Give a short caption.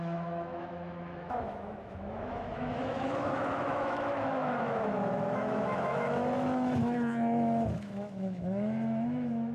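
Rally cars at full effort on a gravel stage, one after another, engines revving hard with repeated rises and falls in pitch as they shift gear and lift through the bends.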